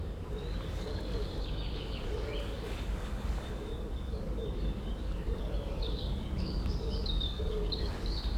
Borbeck - Mitte, Essen, Deutschland - essen, schloß borbeck, path under trees
Im Schloßpark Borbeck auf einem Weg unter Bäumen. Die Klänge der Vögel an einem sonnigen, leicht windigem Frühlingstag. Ein tiefsonoriges Flugzeug kreuzt den Himmel.
In the park of Schloß Borbeck on a path under trees. The sounds of the birds at a sunny but windy spring day. A plane is crossing the sky.
Projekt - Stadtklang//: Hörorte - topographic field recordings and social ambiences